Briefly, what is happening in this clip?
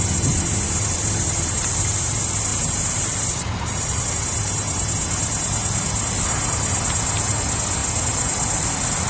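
Cicada buzzing.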